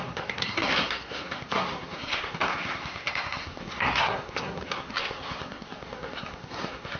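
Replacement air filter scraping and knocking against a return-air vent and its hinged grille as it is pushed into the slot by hand, in irregular short scrapes and taps. The filter does not fit the opening easily.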